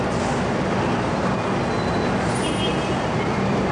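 Bus engine idling with a steady low rumble, standing at the boarding bay while passengers climb on.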